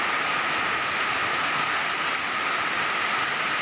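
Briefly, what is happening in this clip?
Heavy, wind-driven tropical rain pouring down in a steady, dense rush, with no thunder. Two thin steady tones run underneath the rain.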